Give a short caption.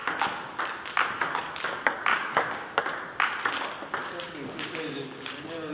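Celluloid-type table tennis ball clicking back and forth off bats and the table top in a continuous practice rally, a quick, even run of sharp clicks.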